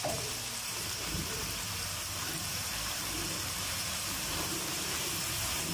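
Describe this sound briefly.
Chicken pieces sizzling steadily in hot oil in a nonstick wok as a slotted spatula stirs them, the chicken frying in the oil it has released.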